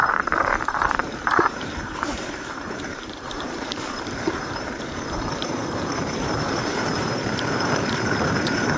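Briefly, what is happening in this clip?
Hand-turned stone quern grinding wheat.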